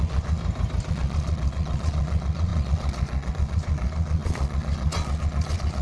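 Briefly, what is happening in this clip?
Sonalika Baagban DI-30 mini tractor's diesel engine chugging steadily under load as it pulls a one-tyne ridger through the soil, slowly fading as the tractor moves away.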